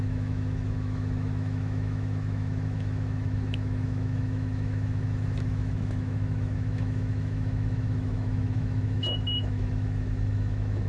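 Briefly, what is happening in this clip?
Exhaust of a 2021 Honda Civic Sport hatchback's turbocharged 1.5-litre four-cylinder, with its stock factory mufflers in place, idling steadily right after a cold start. The note is heard at the tailpipes and is not very loud or deep.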